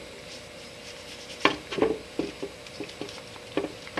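Solvent brush scrubbing a steel geared cylinder from a Durston ring sizing machine in a solvent bucket. It is quiet for the first second and a half, then come scattered sharp clicks and knocks as the brush and metal part rattle against each other and the bucket.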